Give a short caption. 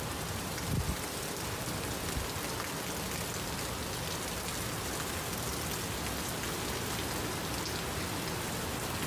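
Heavy rain pouring onto wet asphalt, a steady dense patter of drops splashing on the pavement.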